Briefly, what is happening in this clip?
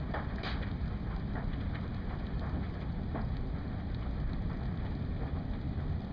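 Large wooden structure burning.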